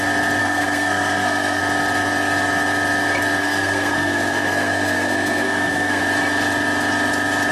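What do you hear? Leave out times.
Marine seawater flake ice machine running: a steady mechanical hum with several constant tones, while the scraper turns inside the evaporator drum.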